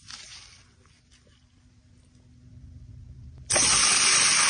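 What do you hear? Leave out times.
Garden hose spray nozzle jetting water in about five hissing bursts that stop and start.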